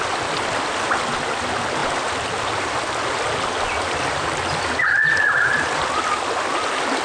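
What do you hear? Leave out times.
River water rushing steadily over rocks.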